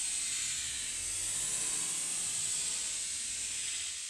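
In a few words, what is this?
rocket motor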